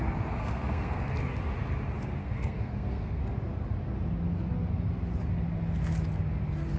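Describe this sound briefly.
Steady rush of outdoor road-traffic noise.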